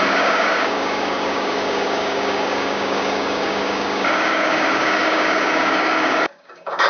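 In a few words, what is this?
lathe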